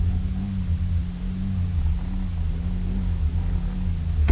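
Steady low underwater rumble picked up by an action camera in its waterproof housing, with a faint wavering hum, broken near the end by a sudden loud knock.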